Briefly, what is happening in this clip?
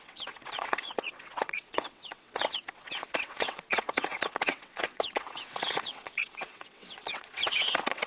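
Guinea fowl keets peeping with many short high calls while they peck grain from a hand, with a dense run of small clicks from their beaks striking the seed.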